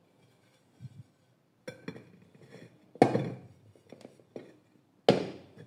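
A ceramic plate and a bundt cake pan being handled on a stone countertop: after a near-silent start, a series of about seven sharp knocks and clinks, the loudest about a second in from the first and again near the end.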